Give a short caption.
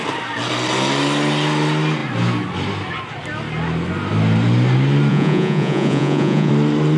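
Demolition derby vehicle's engine revving hard in three long stretches.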